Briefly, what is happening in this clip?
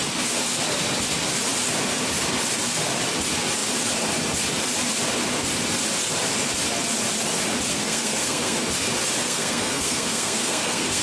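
Wire mesh welding line with its mesh stacker running: a steady high hiss-like noise with frequent small metallic knocks and clatter.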